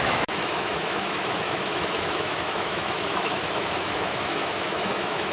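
Small waterfall pouring into a shallow rocky pool: a steady rush of falling and running water. It drops out for an instant just under half a second in.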